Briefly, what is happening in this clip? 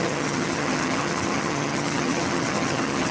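Ten-colour rotogravure printing press running: a loud, steady rush of machine noise with a faint, even hum underneath.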